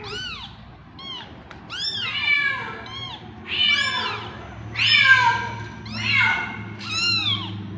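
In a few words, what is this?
kitten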